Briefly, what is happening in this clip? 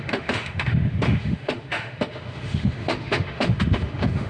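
Footsteps on a bamboo-slat walkway, with irregular clicking and knocking of the slats and low thuds underfoot.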